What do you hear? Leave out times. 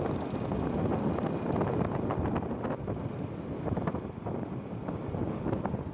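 Wind rushing over the microphone of a moving motorcycle, mixed with engine and road noise, steady throughout.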